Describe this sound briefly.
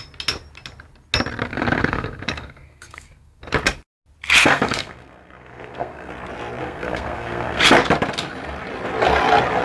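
Two Beyblade spinning tops clashing in a stadium.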